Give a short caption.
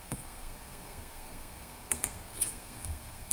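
Sharp computer mouse clicks over a quiet room.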